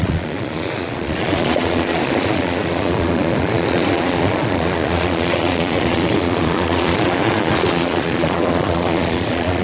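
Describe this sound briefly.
Small waves washing onto a sandy, stony shore in a steady rush of surf.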